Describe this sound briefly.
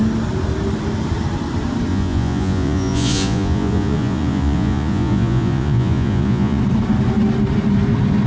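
Southern Class 455 electric multiple unit pulling away, its motor whine rising slowly in pitch as it gathers speed.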